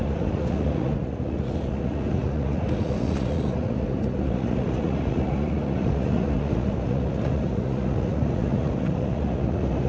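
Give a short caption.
Steady engine and tyre noise of a tour bus cruising on an expressway, heard inside the passenger cabin.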